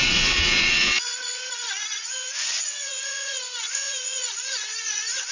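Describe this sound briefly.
Angle grinder with a cutting disc grinding a rust-seized steel parking brake cable stub flush with its bracket. The motor's whine wavers as the disc bites into the metal.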